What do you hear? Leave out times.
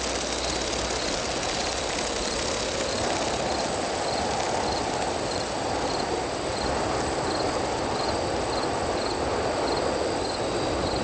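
Sound-designed night ambience.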